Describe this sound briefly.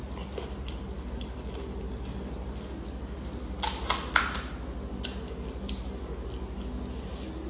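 A person chewing food close to the microphone.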